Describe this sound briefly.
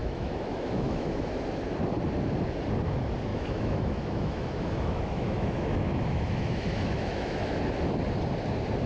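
Strong wind rumbling on the microphone, with a steady rushing noise and no distinct events.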